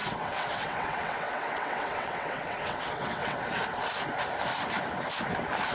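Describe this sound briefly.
Wind buffeting a body-worn camera's microphone as a steady rushing noise.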